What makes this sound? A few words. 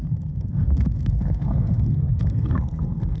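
underwater water noise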